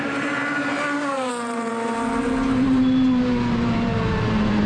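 Race car engine running at high revs; the revs drop about half a second in, then hold fairly steady.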